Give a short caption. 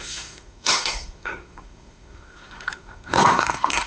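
Thin plastic cups and packets crinkling as glitter and confetti sprinkles are shaken out of them onto slime. The sound comes in a string of short bursts.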